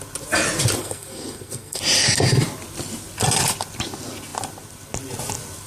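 Hands handling an opened iPhone 4S and small repair parts on a rubber work mat: three short bouts of soft clicks and rustles, the loudest about two seconds in.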